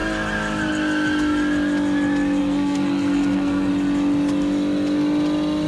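A car's engine held at high, steady revs during a burnout, with tyres squealing against the pavement. The pitch sags a little mid-way and climbs again near the end.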